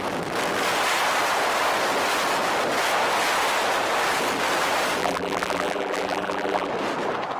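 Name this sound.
wind noise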